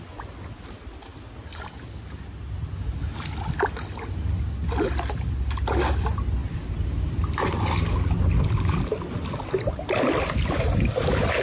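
River water splashing as a wire-mesh fish trap is hauled up by its rope. There are a few separate splashes at first, building to heavy splashing and pouring water near the end as the trap comes out of the water.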